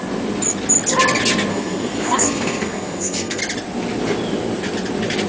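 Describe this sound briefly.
Several hummingbirds at a feeder: scattered short, very high chip notes and bursts of quick chattering calls, with the whir of their wings.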